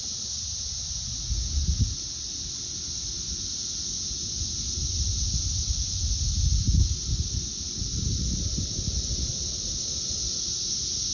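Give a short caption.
A chorus of periodical cicadas: a steady high-pitched drone that slowly swells and fades in waves.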